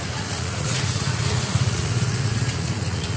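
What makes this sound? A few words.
vehicle engine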